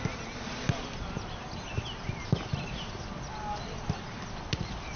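Footballs being kicked on a grass pitch: a sharp thud about a second in, the loudest about two and a half seconds in, and another near the end, with a few softer touches between.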